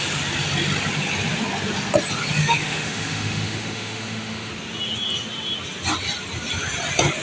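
A few light clicks and scrapes from a screwdriver probing and cleaning a cut inside a motorcycle tubeless tyre, over a steady low hum of vehicle engines in the background.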